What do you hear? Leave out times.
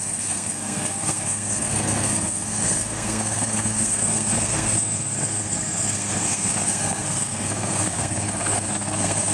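Eurocopter Super Puma helicopter's twin turbine engines and main rotor running up on the ground before takeoff.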